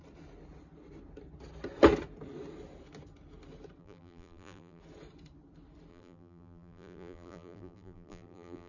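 A cardboard model-kit box being handled and tilted on a desk: soft rubbing and small taps, with one sharp knock about two seconds in.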